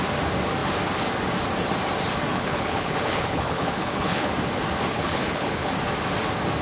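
Sheet-fed film laminating machine running: a steady mechanical hiss with a brighter rush of high hiss about once a second.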